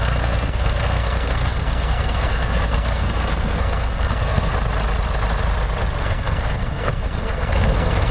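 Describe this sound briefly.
Vintage tractor engine running steadily under load while pulling a plough through stubble.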